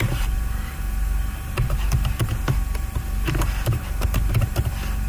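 Computer keyboard being typed on in scattered, irregular keystrokes as an email address is entered, over a steady low hum.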